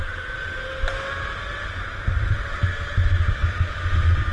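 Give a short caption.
Go-kart motor heard from on board, a whine that rises and falls in pitch as the kart speeds up and slows through the corners, over low rumbling thumps throughout.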